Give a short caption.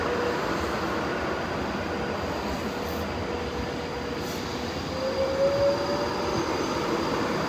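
Class 390 Pendolino electric train moving past on the nearby track.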